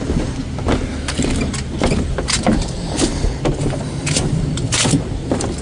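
Footsteps on a wooden plank boardwalk, a sharp knock or scuff about every half to three quarters of a second, over a steady low rumble.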